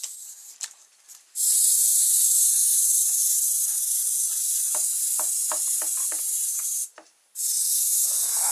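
Clockwork wind-up motor of a plastic toy Tyrannosaurus rex whirring with a steady high hiss as the toy walks, with a run of light clicks from its plastic legs and feet on the table in the middle.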